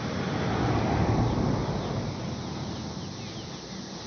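A vehicle passing over the bridge: a rush of road noise that swells for about a second and then fades away, over a background of short, high, repeating chirps.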